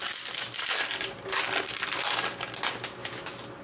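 Foil wrapper of an Upper Deck hockey card pack being torn open and crinkled, a run of crackly bursts that dies away about three seconds in.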